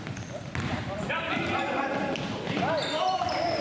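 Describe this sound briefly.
Indoor basketball game sounds on a gym floor: a ball bouncing on hardwood, frequent short high squeaks of sneakers, and players shouting, all reverberating in the gymnasium.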